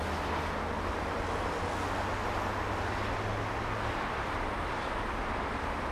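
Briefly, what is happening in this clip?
Steady traffic noise from a busy multi-lane freeway, with many cars passing at speed.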